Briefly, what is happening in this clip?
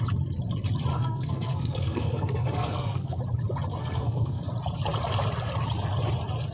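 Water lapping and trickling over a steady low hum.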